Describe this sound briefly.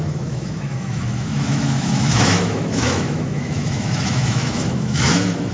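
Monster truck engine revving hard at full throttle, its pitch climbing and dropping again and again as the throttle is worked.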